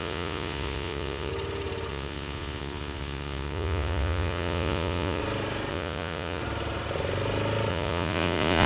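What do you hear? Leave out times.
Honda Today scooter's 50cc four-stroke single-cylinder engine running and revved up and down by the throttle while engine conditioner is sprayed into the carburettor intake, hissing in bursts. The engine runs poorly and won't rev freely, put down to carbon build-up.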